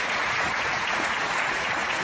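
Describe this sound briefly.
Audience applauding at length.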